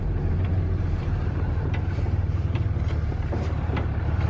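Pickup truck driving slowly across a dirt field, heard from inside the cab: a steady low engine and drivetrain rumble with a few light knocks and rattles.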